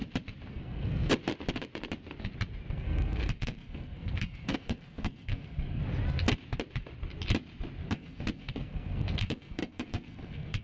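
Aerial fireworks display: many sharp bangs of shells bursting in quick, irregular succession over a continuous low rumble.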